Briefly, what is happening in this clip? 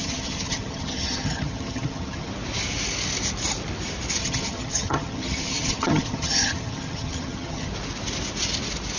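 Knife blade shaving curls off a bar of dry, crumbly soap: a run of crisp scraping strokes one after another.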